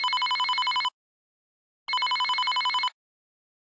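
Telephone ringing twice, each ring about a second long with a fast warble, two seconds apart.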